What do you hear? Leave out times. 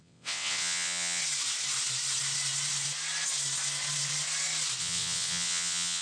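A quick run of sharp clicks and knocks against the plywood cabinet.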